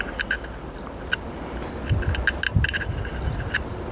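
Light, irregular metallic ticks as a needle is pushed into and out of the jet holes of a brass Trangia spirit burner, clearing them of blockages.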